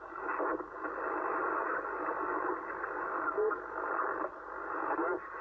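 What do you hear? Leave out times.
Yaesu transceiver's speaker receiving the 27 MHz CB band as it is tuned across frequencies: narrow, tinny hiss and static with distorted voices of distant stations coming and going. The band is open with strong long-distance propagation.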